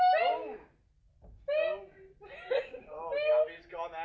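High-pitched young voices vocalising without clear words: a short falling cry at the start, then, after a brief pause, a run of short high-pitched cries and vocal sounds.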